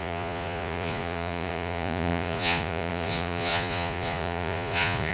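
A few short clicks and rustles of a cardboard box and packaging being handled, over a steady low background hum.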